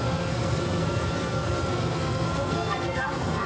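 Steady low drone of commercial kitchen ventilation fans, with a constant thin whine over it. A voice comes in briefly near the end.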